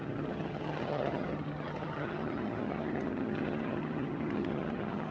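F-16 fighter jet's engine (a GE F110 turbofan) heard from the ground during a display pass: loud, steady jet noise, heaviest in the low end, with a tone that shifts slowly as the aircraft moves.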